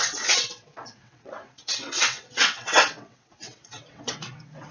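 Hockey trading cards and pack wrappers being handled, a handful of short rustles and scrapes, the loudest in the first three seconds.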